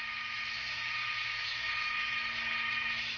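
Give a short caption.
Small wood lathe running steadily with a whine, spinning a wooden popper blank while it is shaped and sanded.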